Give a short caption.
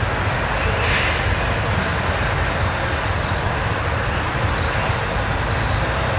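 Forest ambience.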